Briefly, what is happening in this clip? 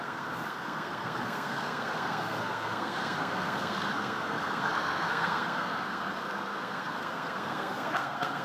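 Steady motorway traffic noise: cars and vans passing at speed.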